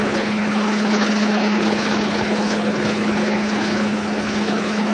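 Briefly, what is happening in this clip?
A tug's diesel engine running steadily, a constant low hum over a rushing noise.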